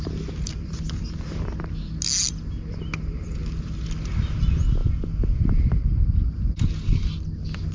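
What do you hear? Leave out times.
Fishing reel being cranked during a lure retrieve, with scattered clicks and knocks from handling the rod and reel over a low rumble.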